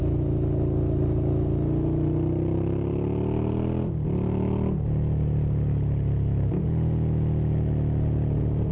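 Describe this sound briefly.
Ducati Scrambler 800's air-cooled L-twin engine under way, pulling up through the gears: the pitch climbs and drops sharply at each of several gear changes.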